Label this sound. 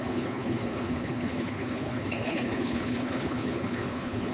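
spatula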